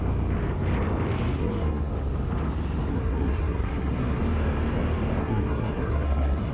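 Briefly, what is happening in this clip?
Engines of many quads and off-road motorbikes running together as a steady low rumble.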